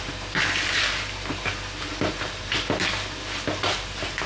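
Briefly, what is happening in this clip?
A fork mixing raw beef mince with egg and seasoning in a bowl: wet mashing and scraping, with irregular clicks of the fork against the bowl.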